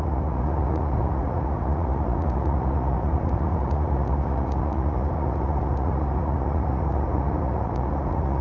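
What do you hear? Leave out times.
Steady, unbroken drone of propeller aircraft engines in flight, heavy in the low end.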